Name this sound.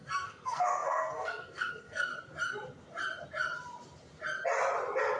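dog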